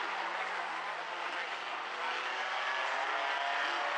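Several small four-cylinder compact race cars running hard around a short oval, their engines overlapping and rising and falling in pitch as they power through the turns.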